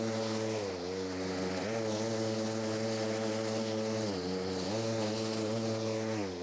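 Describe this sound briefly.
Milwaukee M18 FUEL 21-inch cordless lawn mower's brushless blade motor running under load while cutting and bagging grass.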